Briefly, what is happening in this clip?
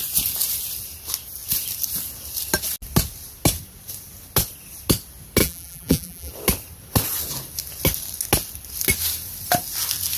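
Machete chopping into wooden stakes.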